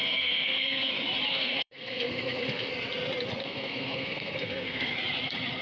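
Child's battery-powered ride-on toy jeep driving along a paved path, its electric motor running steadily under a constant high-pitched hiss. The sound cuts out completely for a moment just under two seconds in, then carries on the same.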